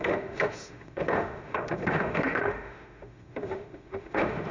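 Foosball table in play: the ball and the players on the rods knocking against each other, a string of sharp, irregular clacks with a loud hit shortly before the end.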